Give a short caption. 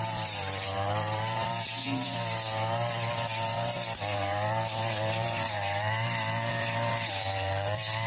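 Backpack brush cutter's small engine running at high speed throughout.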